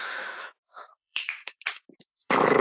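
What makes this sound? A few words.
growl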